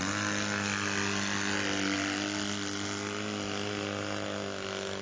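Off-road vehicle engine running at a steady speed, cutting in abruptly a moment in and then holding an even pitch.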